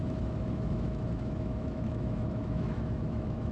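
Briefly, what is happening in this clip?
Car heard from inside the cabin while driving on the highway: a steady low rumble of engine and tyre noise, with a faint steady whine above it and a few light knocks.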